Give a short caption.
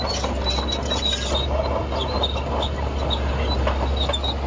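Steel crawler tracks of a heavy tracked machine squealing and clanking as it works, over a steady low diesel engine drone.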